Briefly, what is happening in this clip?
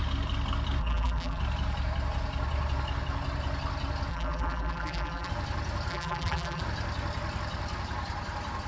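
1977 GMC Sprint's V8 engine running as the car pulls slowly out of the garage and rolls past at low speed.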